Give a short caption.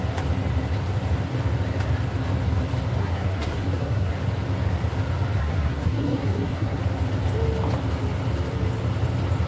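A steady low rumble, with a few faint clicks and brief faint tones over it.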